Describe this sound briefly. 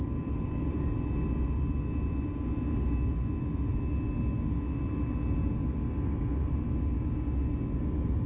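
Steady cabin noise inside an Airbus A320 climbing after takeoff: the wing-mounted jet engine at climb power, a low drone with a few faint steady whining tones above it.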